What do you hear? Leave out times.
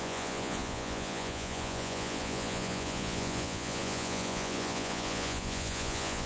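Ocean surf washing and breaking over rocky shore ledges and tide pools, rising and falling in slow swells, with wind buffeting the microphone.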